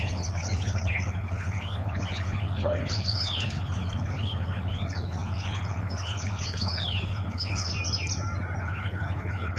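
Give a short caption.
Small birds chirping and calling, many short high falling notes repeated throughout, over a steady low hum.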